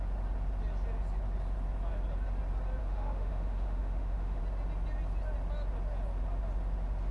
Heraklion Airport, Heraklion, Crete, parking lot for buss - lows of a bus
vacationer getting on coach buses. asking the drivers to which hotels they are going. people walking in front of the microphones, gating the high frequencies. interesting, human high pass filter. full low end coming from the bus engine